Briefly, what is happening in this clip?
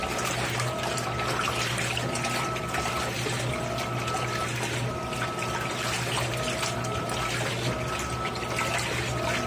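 Electrolux LAI17 17 kg top-load washing machine agitating towels in shallow water during the rinse: water sloshing and churning over a steady motor hum.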